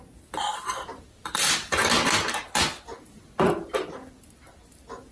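Small metal hand tools clattering and knocking on a wooden workbench as they are handled and set down: a brief rustle, then a quick run of sharp clicks and knocks, and one last hard knock a little past the middle.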